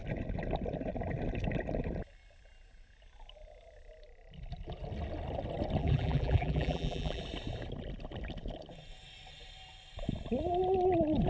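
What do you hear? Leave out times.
Scuba diver breathing through a regulator, heard underwater.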